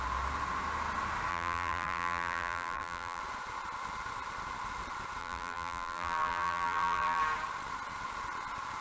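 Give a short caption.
Indistinct voices inside a car cabin, over a steady electrical hum.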